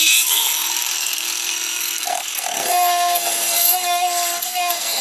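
Dremel rotary tool with a cut-off wheel starting up with a rising whine, then running steadily as it cuts into a plastic kayak hull.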